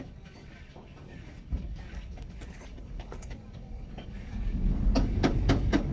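Metal parts clinking and clicking as they are handled, then a quick run of about six loud metallic knocks over a low rumble about four and a half seconds in.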